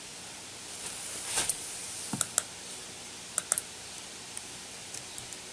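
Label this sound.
computer mouse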